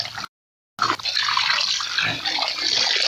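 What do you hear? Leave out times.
Pond water splashing and dripping as floating azolla is scooped out with a basin and left to drain, with small clicks and knocks from handling. The sound cuts out completely several times for a moment.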